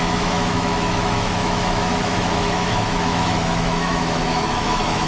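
John Deere 6920S tractor's six-cylinder diesel engine running steadily under load, pulling a five-furrow Dowdeswell plough.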